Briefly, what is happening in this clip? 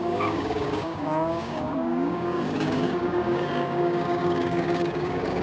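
Drift car engines at high revs in a tandem drift, with tyre squeal.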